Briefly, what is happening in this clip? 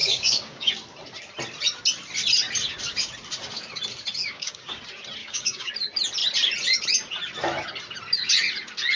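Caged birds chirping and twittering without pause, many short high calls overlapping.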